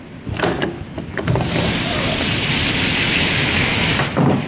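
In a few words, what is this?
door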